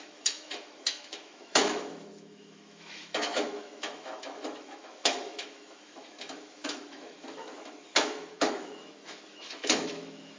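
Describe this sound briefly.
A steel pry bar being forced and levered at the door edge of a Modul-Safe steel safety locker in a forced-entry attempt: a steady run of irregular metal clanks and scrapes. Three harder blows leave the steel box ringing.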